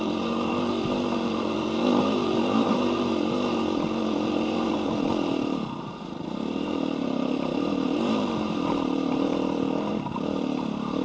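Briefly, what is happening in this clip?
Dirt bike engine heard from the rider's seat, revving up and down with the throttle over rough trail, with brief drops when the throttle is closed.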